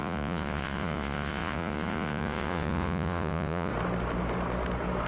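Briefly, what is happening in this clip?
Diamond DA42 Twin Star's twin propeller engines running at low power, heard from inside the cabin as the aircraft rolls and taxis.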